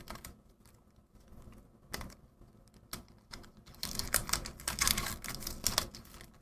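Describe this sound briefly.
Foil wrapper of a Magic: The Gathering Double Masters booster pack being torn open by hand: a few separate crackles.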